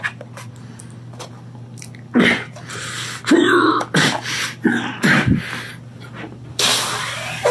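Hands prying at a clear plastic pen case, with small clicks and knocks of the plastic, then strained grunts and, near the end, a long, forceful breath blown out in effort.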